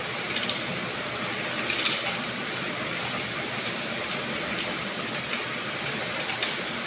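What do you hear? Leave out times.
Steady factory machinery noise.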